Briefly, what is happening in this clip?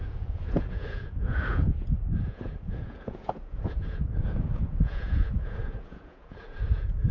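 Hiking boots stepping and scuffing on bare rock during a scramble, with irregular knocks and scrapes and uneven low bumps from the camera being carried.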